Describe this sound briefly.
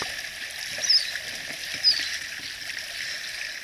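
Small waves lapping and washing over a pebble beach, a steady wash of water.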